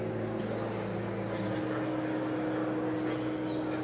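Church organ playing slow, sustained chords over a held bass note, the upper notes changing every second or two.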